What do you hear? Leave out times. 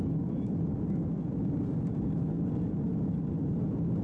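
Airbus A330-300 jet engines and airflow, heard as a loud, steady, low-pitched drone inside the passenger cabin during the climb after takeoff.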